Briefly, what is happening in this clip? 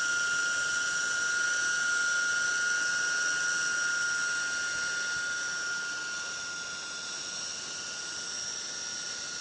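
RC coaxial helicopter hovering with its rotors at slow head speed: a steady high-pitched whine that swells and eases slightly as it moves about.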